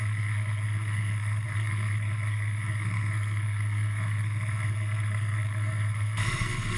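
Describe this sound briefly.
Combine harvester running steadily through a corn field, a loud constant low drone.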